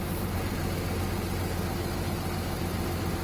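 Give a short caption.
Mitsubishi Fuso city bus's diesel engine heard from inside the passenger cabin.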